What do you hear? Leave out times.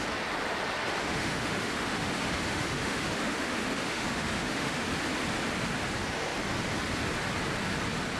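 Loud steady rush of airflow over the FPV Raptor plane's onboard camera microphone, with the faint steady whine of the plane's electric motor and propeller running under it.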